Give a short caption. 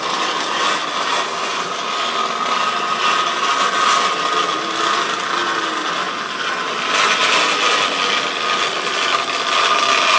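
Model railway train running: a steady electric motor whine with the wagons' wheels rattling and clicking along the track.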